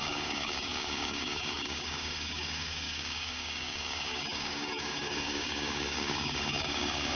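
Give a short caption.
RC helicopter hovering: its motor and spinning rotors give a steady drone with a high whine.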